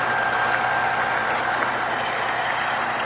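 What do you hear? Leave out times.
Insects chirping in a steady, evenly pulsing high pattern over a constant broad hiss of open-air background.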